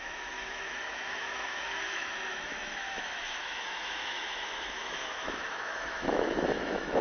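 Steady hiss of a vehicle passing on the wet road. From about six seconds in, rough gusts of wind buffet the phone's microphone.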